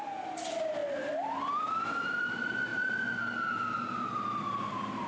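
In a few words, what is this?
fire engine siren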